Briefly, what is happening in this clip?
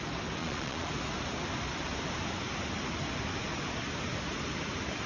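Waterfall pouring into a rocky creek: a steady, even rush of water with no pauses or changes.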